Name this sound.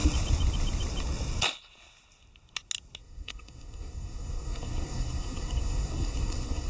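pistol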